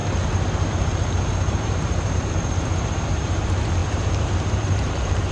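Volvo semi truck's diesel engine idling steadily: a low rumble with an even hiss and a thin steady high tone over it.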